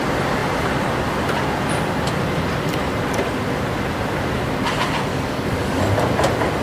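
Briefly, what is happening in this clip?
A motor vehicle's engine idling with a steady low rumble.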